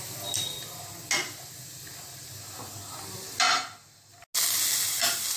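Spatula stirring diced onion and capsicum in a wok over a faint sizzle of frying oil, with about four sharp scrapes and knocks against the pan, the loudest about three and a half seconds in. The sound drops out for half a second just after it.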